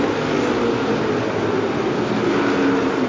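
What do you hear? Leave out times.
A field of pure stock dirt-track race cars running at full racing speed together, a loud, continuous engine noise whose pitch rises and falls.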